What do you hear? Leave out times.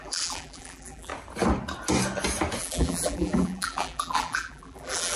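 Wet chewing and smacking mouth sounds of someone eating rice and buffalo meat by hand, with irregular sharp clicks and smacks.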